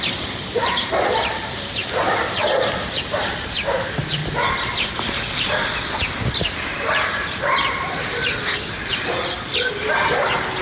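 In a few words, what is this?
animal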